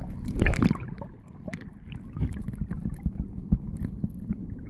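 Water sloshing and gurgling in a shallow tide pool, heard muffled through a camera held underwater, with scattered knocks and clicks. A louder rush of water comes in the first second.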